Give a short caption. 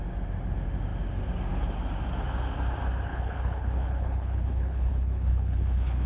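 A First Hull Trains Class 180 diesel multiple unit's underfloor diesel engine running beside the platform, a loud, deep, steady rumble.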